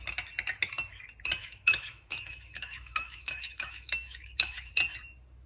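Metal teaspoon stirring in a ceramic teacup, clinking rapidly and irregularly against the cup's sides, each strike giving a short high ring. The clinking stops just before the end.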